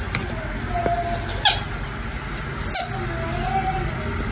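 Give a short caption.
Rubber squeaky ball squeaking as a Shiba Inu bites down on it.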